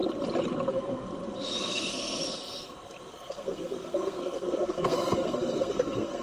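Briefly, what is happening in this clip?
Scuba diver breathing through a regulator underwater: a short hiss on each inhale.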